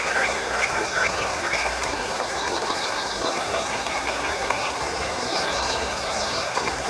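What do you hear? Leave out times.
Water gurgling steadily, with small birds chirping in short repeated trills throughout.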